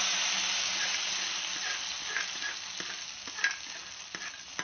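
Hot oil tempering of mustard seeds, cumin, shallots, curry leaves and dried chillies poured into wet cooked greens and dal, sizzling loudly and slowly dying down, with scattered sharp pops and crackles.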